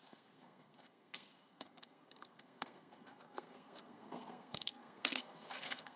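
Utility knife slitting the packing tape along the seam of a cardboard box: scattered scratching and ticking, with two louder sharp clicks past the middle as the box is handled.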